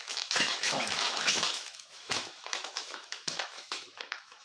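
Plastic packaging of a boxed clothing set rustling and crinkling as it is handled. A dense stretch of rustling in the first couple of seconds gives way to scattered crackles.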